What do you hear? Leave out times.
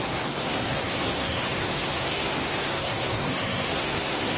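Waterfall's falling water rushing steadily in an even, unbroken hiss.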